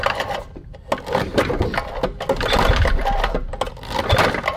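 Tecumseh HS50 flathead engine being cranked by hand on its recoil starter, pull after pull, to check for spark. Each pull gives a rattling clatter of starter and engine, and the engine does not fire.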